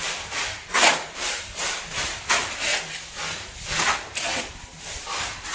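Shovels scraping across a concrete slab and scooping through a pile of sand and cement, a run of irregular rasping strokes about one a second: dry-pack mortar being mixed by hand.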